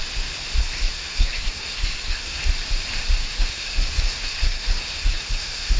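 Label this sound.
microphone buffeting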